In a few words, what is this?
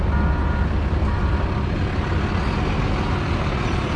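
concrete mixer truck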